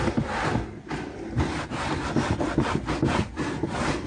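A cloth rubbed back and forth over a car's plastic interior panel, a scrubbing swish in repeated strokes as it polishes the trim.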